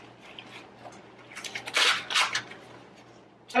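Crinkly rustling of paper and packaging being handled, a short burst of crackles about two seconds in. A woman's voice starts near the end.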